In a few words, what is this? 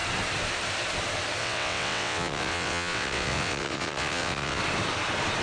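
jet airliner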